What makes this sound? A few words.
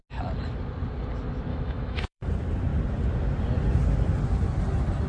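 car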